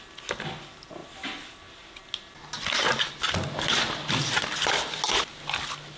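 Raw fish pieces being tossed with a seasoning paste in a stainless steel bowl: wet squelching and a metal spoon clinking and scraping against the bowl. The first few seconds are quiet with only a few small clicks, and a quick run of clinks follows from about three seconds in.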